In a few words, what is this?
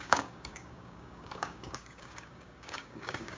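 paper bag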